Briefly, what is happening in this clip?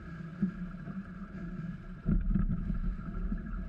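Wind buffeting the microphone and water rushing along the hulls of a small trimaran under sail, rising and falling with the gusts, with a faint steady hum underneath.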